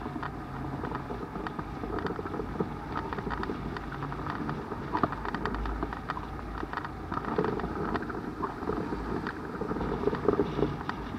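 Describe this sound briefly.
Airflow rushing past a hang glider in flight, heard as steady wind noise on the microphone with irregular gusty buffeting.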